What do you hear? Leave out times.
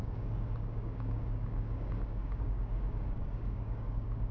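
Older car driving at a steady speed, heard from inside the cabin: a steady low engine drone mixed with road noise.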